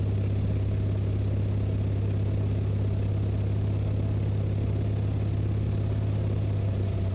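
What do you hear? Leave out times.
Single-engine light aircraft's piston engine and propeller droning steadily, heard from inside the cockpit.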